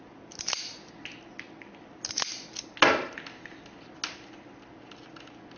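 Hand wire strippers snapping shut and pulling the insulation off 22-gauge wire ends: four sharp snaps, the loudest about three seconds in.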